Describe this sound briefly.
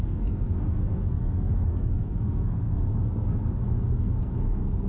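Car driving along a main road: the steady low rumble of engine and tyres.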